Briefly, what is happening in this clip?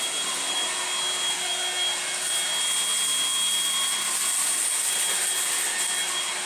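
Goblin cordless stick vacuum cleaner running on high power, a steady whining motor with a fixed high tone over a rushing hiss.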